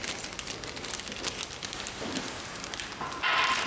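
A plastic freezer bag crinkled and rustled by hand, loudest from about three and a half seconds in, after a run of light clicks and taps.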